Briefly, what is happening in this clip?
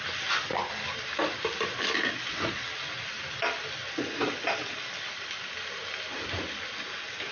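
Onion-and-spice masala with ginger-garlic paste sizzling as it is roasted in a stainless steel kadhai. A wooden spatula stirs and scrapes through it.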